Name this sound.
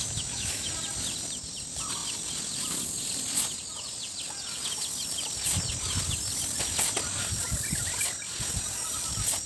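rice grain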